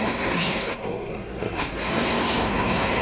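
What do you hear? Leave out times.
High-pressure fine water spray hissing steadily from the nozzle of a freshly repaired AC service pump.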